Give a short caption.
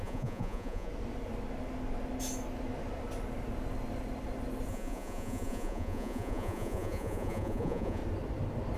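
High Speed Train running along the line.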